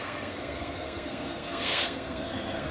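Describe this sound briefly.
A train running on the rails, with faint whines slowly falling in pitch and two short bursts of hiss.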